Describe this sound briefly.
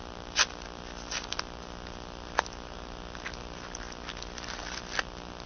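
A small tea packet in a clear plastic wrapper being handled: a few sharp clicks and taps.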